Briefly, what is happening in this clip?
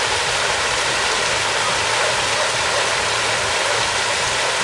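Steady rushing background noise with a low hum underneath, unchanging throughout.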